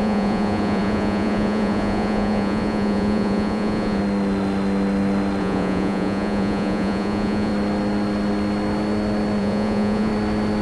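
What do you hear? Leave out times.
Motor vibration hum from the Swift II's brushless outrunner, heard over the FPV video link's audio as a faint, steady hum of several tones together.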